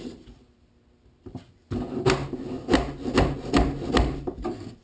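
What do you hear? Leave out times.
Plastic pipe frame being assembled by hand: pipes and elbow fittings knocking on a wooden bench, clattering together and rubbing through a fabric sleeve, in irregular bursts with short pauses.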